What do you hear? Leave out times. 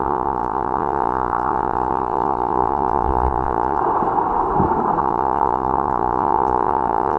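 Steady muffled rushing noise of shallow seawater picked up by a camera underwater.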